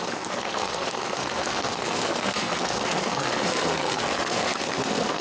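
Pot of dumpling soup with clams boiling, the broth bubbling and popping in a dense steady crackle.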